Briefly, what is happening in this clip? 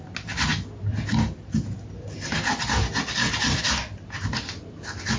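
Tomatoes being grated on a metal box grater.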